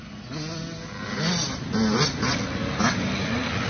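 2022 Yamaha YZ85's 85cc two-stroke single-cylinder engine revving up and down as the bike rides the dirt trail, quieter at first and growing louder as it comes closer.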